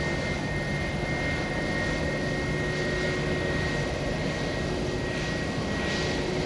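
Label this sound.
jet airliner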